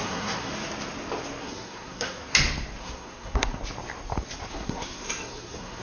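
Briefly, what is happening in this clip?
Steady hum of a hotel ice machine and vending machine running in a small room.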